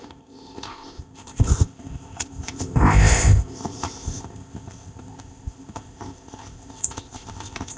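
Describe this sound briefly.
Scattered light clicks and knocks of hand work on electrical wiring.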